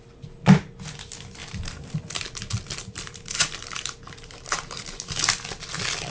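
Two sharp knocks, the louder about half a second in, then the silver foil wrapper of a trading-card pack crinkling and tearing as it is worked open by hand.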